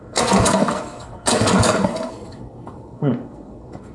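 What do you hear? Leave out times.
A 212cc single-cylinder go-kart engine being pull-started with its recoil starter.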